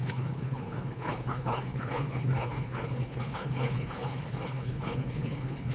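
Two dogs play-wrestling at close quarters, with quick breathing and short snuffling mouth noises coming several times a second, irregularly. A steady low hum runs underneath.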